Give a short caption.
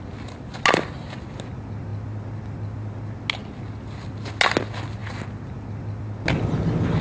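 Softball bat hitting balls on soft slap swings.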